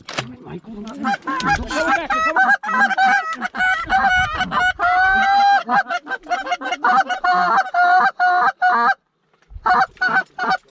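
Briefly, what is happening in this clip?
A Canada goose call blown hard and fast by a hunter: a nearly unbroken run of quick clucks and honks, with a few short pauses.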